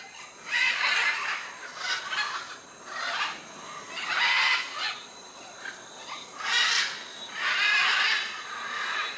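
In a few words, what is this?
macaw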